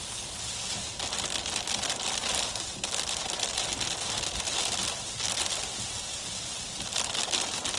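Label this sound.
rain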